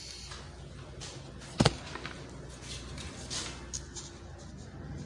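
Wooden blackboard drawing tools against a chalkboard: one sharp double knock about two seconds in, then a few lighter taps and a short scratch of chalk along the ruler.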